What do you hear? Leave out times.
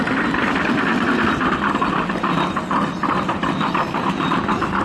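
Crackly, clattering noise.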